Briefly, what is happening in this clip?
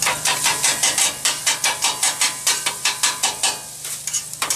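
A metal griddle scraper blade rapidly chopping lamb and peppers against a steel flat-top griddle.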